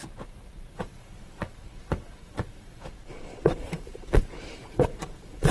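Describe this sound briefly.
Boiled soybeans being pounded in a wooden mortar with a long wooden pestle.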